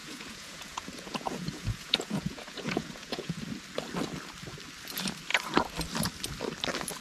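Donkey chewing watermelon close up: an irregular run of wet crunches and clicks as it bites and grinds the rind, busier in the second half.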